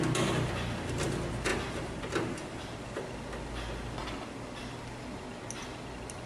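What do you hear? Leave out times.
Side cover of an eMachines ET1861 desktop tower case being fitted back on.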